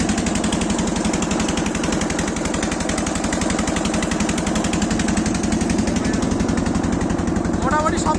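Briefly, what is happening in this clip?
Motorboat engine running steadily underway, a fast even chugging.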